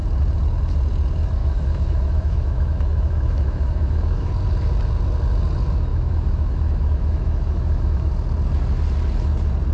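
Small vehicle driving steadily with a continuous low rumble while towing a handcart with steel wheels over asphalt.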